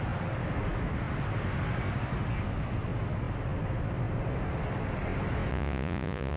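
Steady road and traffic noise from travelling along a city street: a constant low rumble with no distinct events.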